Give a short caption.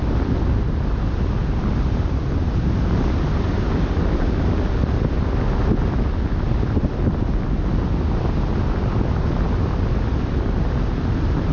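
Wind buffeting the microphone over the wash of open-sea waves: a steady, low-heavy rush with no breaks.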